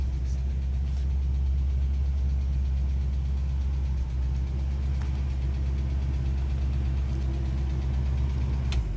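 The 1966 Ford Mustang's 289 V8 idling steadily, a low even hum heard from inside the car, which stops abruptly with a click near the end.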